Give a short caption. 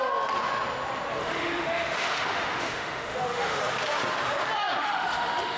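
Voices calling out across an indoor ice hockey rink, with scattered sharp knocks of sticks and puck.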